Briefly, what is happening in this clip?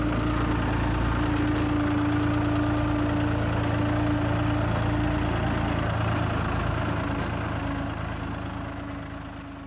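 Fiat 450 DT tractor's three-cylinder diesel engine running steadily under load, pulling a loader wagon as it picks up hay.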